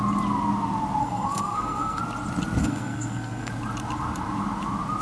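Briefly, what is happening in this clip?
A siren wailing.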